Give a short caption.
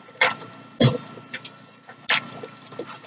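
Close-up eating sounds of cheesy noodles being slurped off a fork: about six short, wet slurps and mouth smacks.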